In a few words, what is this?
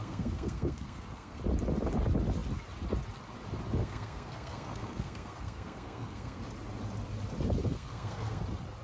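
rainstorm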